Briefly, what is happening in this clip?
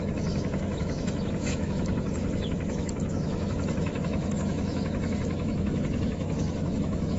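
An engine running steadily at low speed, a low even hum with no change in pitch.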